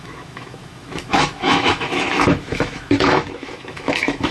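Cardboard shipping box being opened by hand: a string of rustles, scrapes and sharper tearing sounds of cardboard and packing starting about a second in.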